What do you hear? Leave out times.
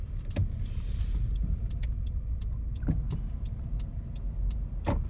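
Street traffic noise: cars and a Z3-class tram moving slowly in a queue, under a steady low rumble. Late on there is a brief hiss.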